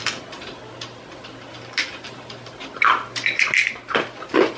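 A couple of faint clicks, then about three seconds in a quick run of short, loud non-speech vocal noises, some high-pitched: a reaction to tasting cat food.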